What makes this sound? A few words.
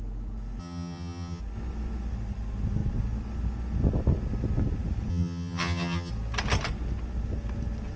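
excavator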